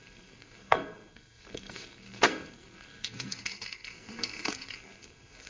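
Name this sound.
knocks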